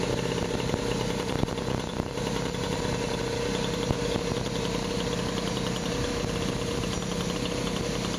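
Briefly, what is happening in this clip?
Raleigh Wisp moped's tuned Motobecane AV7 two-stroke engine, fitted with a 46 mm cylinder and a Dellorto 15/15 carburettor, running steadily on its stand with a constant buzz.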